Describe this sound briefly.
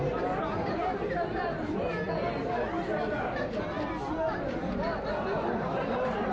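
Chatter of a small crowd of football spectators: many voices talking over one another at a steady level, with no one voice standing out.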